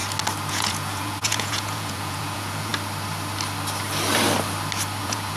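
Handling noise of unboxing: scattered sharp clicks and taps, with a brief rustle about four seconds in, over a steady low hum.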